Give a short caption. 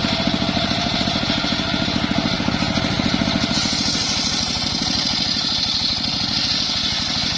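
Homemade engine-driven circular sawmill running steadily while its blade rips lengthwise through logs to make rafters.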